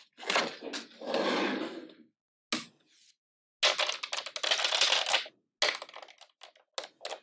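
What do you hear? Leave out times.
Small magnetic balls clicking and snapping together as they are placed one by one, in quick irregular runs of sharp clicks, with a few longer stretches of scraping rattle.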